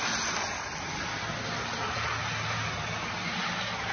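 HO-scale Mehano-built Bachmann GP18 diesel model running smoothly at speed: a steady whir of its motor and drive with the wheels rolling on the track, with a faint low hum under it, easing a little after about a second.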